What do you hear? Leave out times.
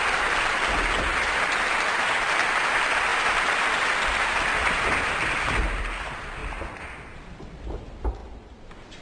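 Audience applauding steadily.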